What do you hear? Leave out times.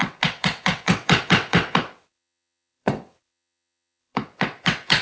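A narrow chisel struck with a mallet, chopping waste out of hard maple.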